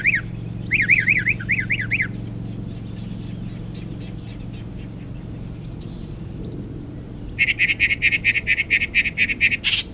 Mockingbird on a roll
fostex fr2le and at3032 omnis